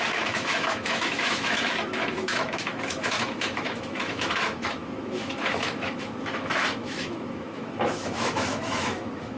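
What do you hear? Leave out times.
Things being handled and arranged inside a wooden kitchen drawer.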